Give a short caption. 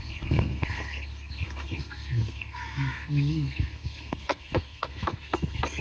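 A flock of chickens clucking and calling.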